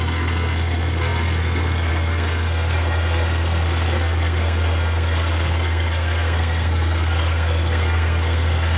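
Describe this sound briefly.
Truck-mounted borewell drilling rig running steadily with a constant low engine drone, with water and rock cuttings rushing and splashing out of the borehole.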